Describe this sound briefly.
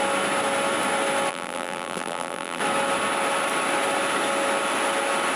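Metal lathe running under power feed, turning down a weld-built-up carbon steel shaft: a steady machine whine with constant tones over an even noise.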